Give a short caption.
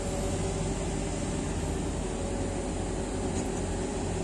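Excavator's diesel engine running steadily at a constant speed, with a faint steady whine over the engine drone.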